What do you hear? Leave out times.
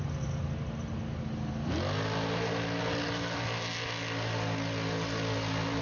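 Mega mud truck engine running hard at high revs, its pitch dropping and climbing back again several times as the throttle is lifted and reapplied through the mud pit.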